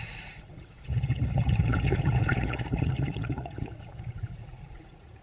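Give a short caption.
Scuba diver breathing through a regulator underwater: a short hissing inhale through the demand valve.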